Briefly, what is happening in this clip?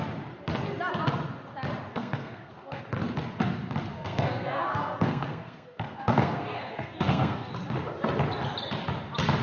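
Volleyballs repeatedly struck and bouncing in many short thuds, mixed with several players' voices calling and chattering in a large sports hall.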